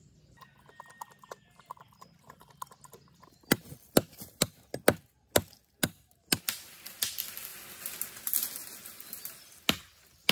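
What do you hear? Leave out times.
Sharp knocks and clicks from wood and tools being handled.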